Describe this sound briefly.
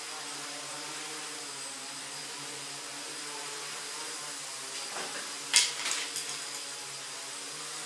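Multirotor tricopter in a steady hover, its three motors and propellers giving a constant whir with a thin high whine.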